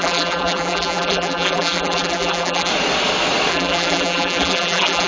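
Hot air rework station blowing a steady hiss of air through its nozzle, set to 380 °C at 50% airflow, heating a chip on a phone logic board to desolder it.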